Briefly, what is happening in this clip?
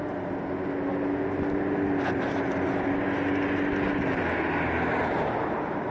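Traffic and road noise heard from an electric scooter moving along a city street.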